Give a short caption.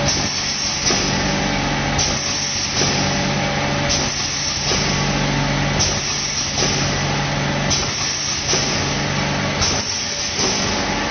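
Small vertical form-fill-seal powder packing machine running continuously, with a steady motor hum.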